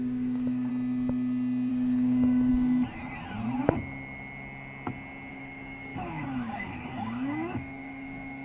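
SeeMeCNC Orion delta 3D printer running its automatic bed calibration. A steady low hum stops about three seconds in. Then the stepper motors whine, the pitch rising and falling in pairs as the carriages speed up and slow down for each probing move, with a few sharp ticks as the nozzle taps the bed.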